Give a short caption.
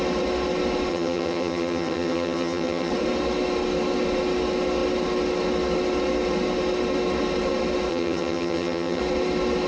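Vacuum cleaner running steadily while its hose carries goose down into a quilt's baffles: a constant motor hum.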